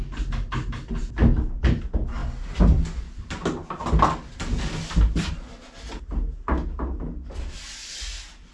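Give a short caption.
Irregular wooden knocks and bumps as a piece of mahogany plywood is worked into place against the bulkhead and clamped.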